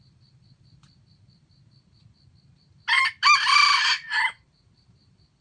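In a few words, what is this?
rooster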